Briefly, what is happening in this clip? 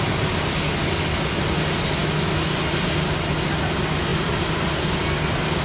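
Jet aircraft engines running steadily on an airfield.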